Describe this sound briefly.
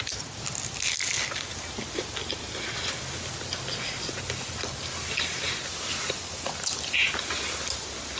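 A person biting into and chewing a Hot Pocket: quiet mouth sounds with scattered small crunches and clicks of the pastry crust.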